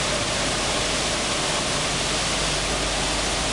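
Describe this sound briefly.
Sunflower seed hulling machine running, with seeds pouring off its separator tray: a loud, steady rushing noise with a constant mid-pitched whine underneath.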